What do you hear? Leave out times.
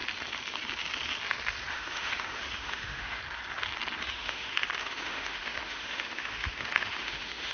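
Bicycle tyres rolling over a gravel trail: a steady crackling crunch of stones under the wheels.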